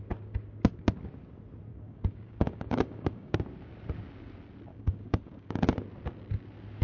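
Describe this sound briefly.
Fireworks display.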